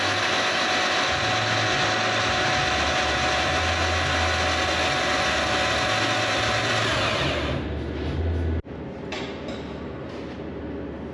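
Starter motor cranking the R32 Skyline GT-R's RB26DETT straight-six, a loud steady whir that stops about seven seconds in. Quieter workshop noise with light clicks follows.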